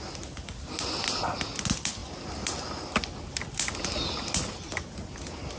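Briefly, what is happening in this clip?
Wood campfire burning down to coals, crackling with irregular sharp pops.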